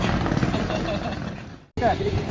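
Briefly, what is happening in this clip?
Background chatter of several people talking at once over a low steady rumble.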